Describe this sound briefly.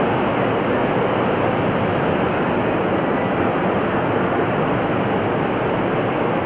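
Ocean surf breaking and washing up the beach, a steady loud rush of water.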